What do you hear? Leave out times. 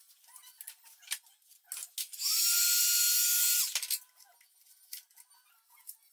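Scissors snipping and clicking as plastic moulding material is cut away from a cast carbon-fibre part, with handling scrapes.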